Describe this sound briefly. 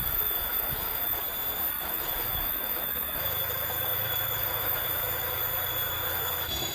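Outdoor forest ambience.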